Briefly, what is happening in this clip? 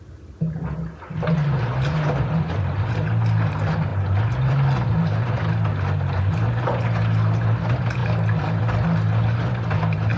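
LG F13D9NC front-loading washing machine tumbling a wet load during a rinse.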